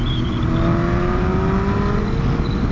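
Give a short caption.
BMW S1000RR's inline-four engine under way, its pitch rising under acceleration.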